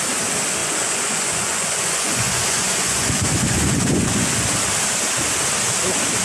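Muddy floodwater rushing down a normally dry ravine that storm runoff has set running: a steady rushing noise. Around three and a half to four and a half seconds in, a low buffeting rumble rises over it briefly.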